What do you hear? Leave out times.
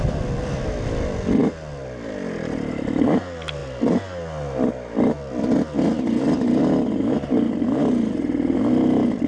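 Yamaha YZ125 two-stroke single-cylinder motocross engine heard on board while riding.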